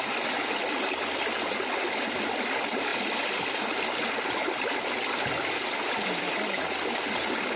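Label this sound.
stream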